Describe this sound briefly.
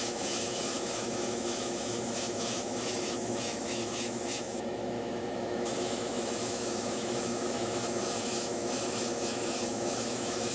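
Airbrush spraying paint, a hiss of compressed air that comes in stretches.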